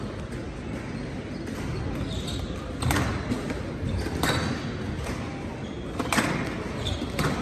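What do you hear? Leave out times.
A squash rally.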